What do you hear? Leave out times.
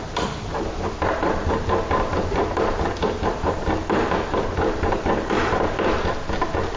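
Phillips hand screwdriver driving screws into a pocket door lock: faint, irregular ticks and scrapes of the screw turning, with a few sharper clicks scattered through.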